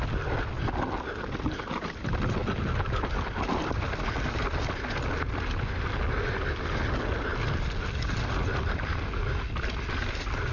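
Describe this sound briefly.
Mountain bike descending a rough dirt singletrack: wind buffeting the microphone in a steady low rumble, with tyres on dirt and stones and the bike rattling and clattering over bumps throughout.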